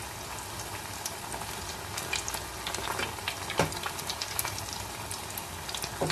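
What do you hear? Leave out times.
Rice fritters deep-frying in hot oil in a small pot.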